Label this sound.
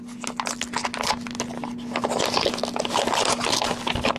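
paper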